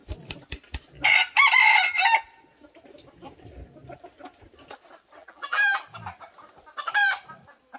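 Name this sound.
chicken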